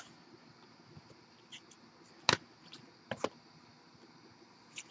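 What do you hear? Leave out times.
Hard plastic card holders clicking and clacking against each other and onto the table as they are handled and laid out.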